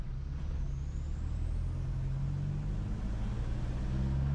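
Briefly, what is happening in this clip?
Toyota Hilux Vigo's engine heard from inside the cabin while driving.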